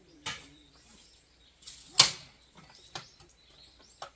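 A few sharp knocks and clacks of camping gear being handled and unloaded, four in all, the loudest about two seconds in.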